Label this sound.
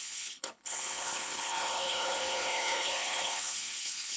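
jigsaw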